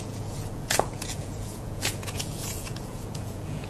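A tarot deck being shuffled by hand: soft sliding and rustling of cards, with a sharper card snap about a second in and a fainter one near two seconds.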